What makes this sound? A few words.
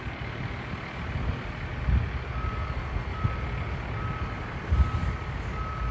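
reversing alarm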